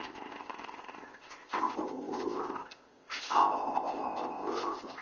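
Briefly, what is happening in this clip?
Small dog growling in play as it tugs a ring toy held by a person's hand: three long growls, the last the loudest.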